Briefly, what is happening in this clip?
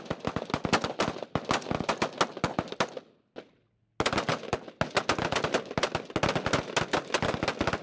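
Several AR-pattern 5.56 mm service rifles firing rapidly together on a firing line, the shots overlapping into a dense volley.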